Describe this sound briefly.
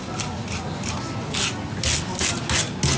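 Scales being scraped off a whole saithe (lieu noir) with a blade.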